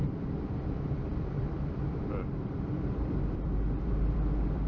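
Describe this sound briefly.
Car cabin noise while driving: a steady low engine and road rumble that grows a little louder as the car pulls away from a stop and picks up speed.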